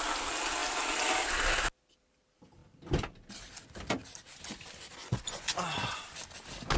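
Water hissing hard from a hose spray nozzle for about two seconds, cutting off suddenly. Then car-interior handling sounds as someone gets into the driver's seat: scattered clicks and knocks, and a loud thump near the end as the car door shuts.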